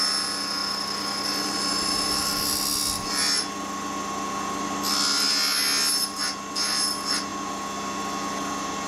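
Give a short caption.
Single-lip cutter grinder's spindle motor running with a steady whine while the front cutting edges of a high-speed steel end mill are ground against the wheel. The grinding comes in four spells of hissing as the cutter is fed in and backed off.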